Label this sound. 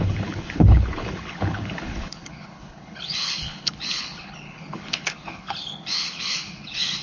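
bird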